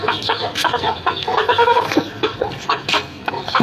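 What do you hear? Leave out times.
Chickens in a fight, a hen attacking a young chicken: clucking and squawking calls, bursts of wing flapping and scuffling, with many short knocks and handling noise as they are pulled apart.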